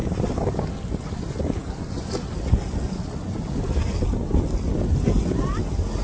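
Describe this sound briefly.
Speedboat outboard motor running under tow load, with wind buffeting the microphone and the wake rushing.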